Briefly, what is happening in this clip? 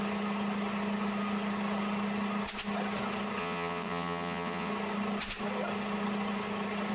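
Steady machine hum of a running electric motor.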